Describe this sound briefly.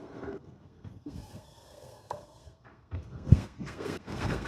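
Rubbing and scraping of a heavy solar inverter being shifted into position.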